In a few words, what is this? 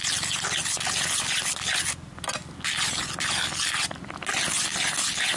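spatula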